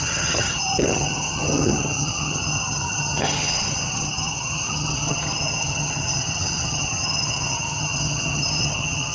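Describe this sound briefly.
Steady evening chorus of crickets and other insects, a continuous high trill at several pitches.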